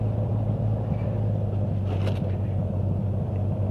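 Honda Gold Wing GL1500's flat-six engine running steadily as the motorcycle rides along, a constant low drone with a little road and wind noise.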